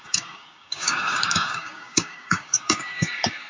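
Sharp clicks of a computer keyboard and mouse, two near the start and about five more over the second half, with a short soft rush of noise about one to two seconds in.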